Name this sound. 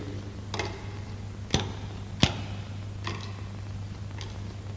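knocks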